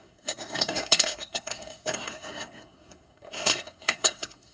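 Metal clinking and rattling as a TH350 transmission pressure plate is set and worked into the transmission case by hand. The clinks come in two spells, the first longer, with a short metallic ring.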